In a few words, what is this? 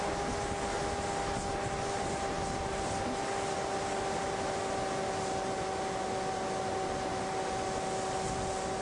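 model aircraft motor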